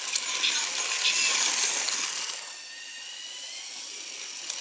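Battery-powered Trackmaster Thomas toy engine running along plastic track: its small electric motor and gears whirring steadily, with a few light clicks from the wheels on the track. A thin whine comes in during the second half, as the whole sound gets a little quieter.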